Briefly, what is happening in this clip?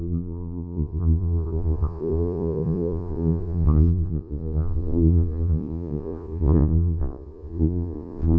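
Waterfall water churning into its plunge pool, heard underwater: a muffled, deep rumble of falling water and bubbles that rises and falls in loudness.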